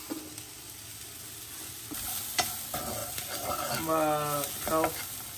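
French fries deep-frying in hot oil with a steady sizzle, a spoon stirring and knocking in the pan a few times. A short pitched sound stands out about three and a half seconds in.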